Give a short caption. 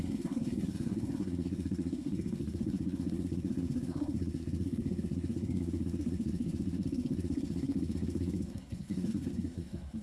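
Motorstar Explorer Z200's single-cylinder air-cooled engine running steadily with a ticking knock ('lagitik'), a sign of worn internal parts such as piston slap.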